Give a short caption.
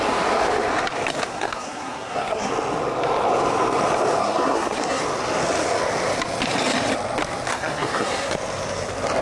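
Skateboard wheels rolling on concrete, with the sharp clacks and snaps of tricks: tail pops, the trucks scraping along a ledge, and wheels slapping down on landings.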